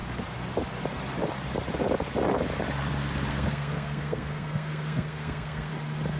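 Off-road vehicle's engine running steadily at low revs while driving down a rough dirt track, its note stepping up slightly about two and a half seconds in. Frequent short knocks and rattles come from the bumpy track, with wind buffeting the microphone.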